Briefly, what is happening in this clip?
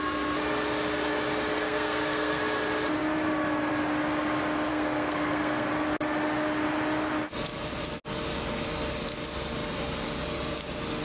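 Multi-blade concrete joint saw running and cutting into a concrete slab: a loud, steady machine noise with a held whine, broken off abruptly a few times.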